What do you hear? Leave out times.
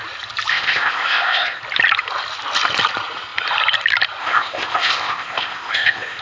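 Water splashing and sloshing close to the microphone as a swimmer strokes through a river, in irregular, uneven splashes.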